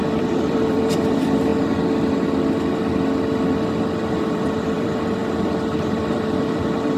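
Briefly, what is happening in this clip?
A steady machine hum with one constant mid-pitched tone.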